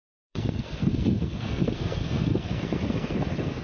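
Wind buffeting the microphone, an irregular low rumble with no steady pitch, starting about half a second in.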